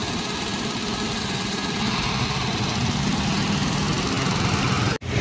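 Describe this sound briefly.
Heavy 12-wheel lorry's diesel engine running and tyres on the wet road as it turns a hairpin bend, a steady noise; after an abrupt break the truck engine sounds louder and closer.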